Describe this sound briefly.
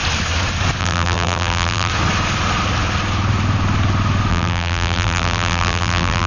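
Small vehicle engine running steadily as the vehicle drives through shallow floodwater over a road, with a low hum and a whine that rises and falls a few times, over a constant rush of water and tyre noise.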